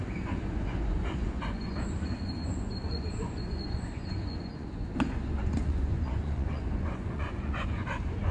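American Staffordshire terrier panting hard as it runs and jumps at a balloon, over a steady low rumble, with a couple of sharp knocks just after the start and about five seconds in.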